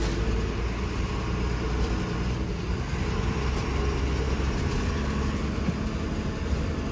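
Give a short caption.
KSRTC Minnal bus under way on the road, a steady rumble of engine and tyre noise.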